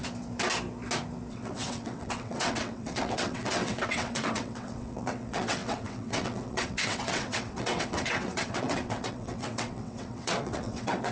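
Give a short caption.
Raindrops tapping on a roof.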